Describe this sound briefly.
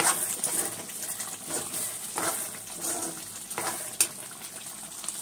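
A steel spoon stirring thick curry gravy in a kadai, wet and sloppy, with a handful of sharp scrapes and clinks against the pan.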